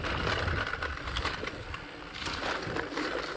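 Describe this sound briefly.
Decathlon Rockrider mountain bike rolling over rough, rocky singletrack: tyres crunching on stones and gravel, with frequent sharp knocks and rattles from the bike. Wind rumbles on the microphone at times.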